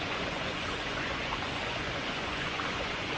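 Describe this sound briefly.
Steady outdoor background noise: an even, soft rushing hiss with no distinct events.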